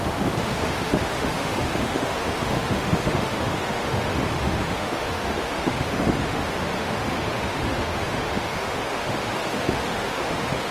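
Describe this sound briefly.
Sea surf breaking on a wide, flat sandy beach: a steady, unbroken hiss of waves.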